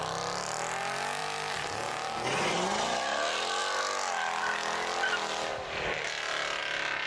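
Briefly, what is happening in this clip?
2010 Mercedes-Benz E63 AMG's 6.2-litre V8.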